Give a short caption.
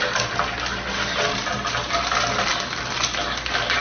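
Baking paper being peeled off a freshly baked rocambole sponge: faint rustling and small crackles of the paper, over a steady low hum.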